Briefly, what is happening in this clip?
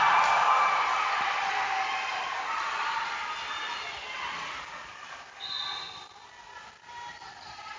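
Volleyball match in a gym: ball hits and player and spectator voices.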